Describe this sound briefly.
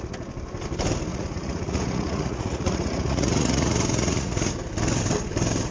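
Coleman CT200U-EX minibike's single-cylinder four-stroke engine running while the bike is ridden, its pitch changing with the throttle.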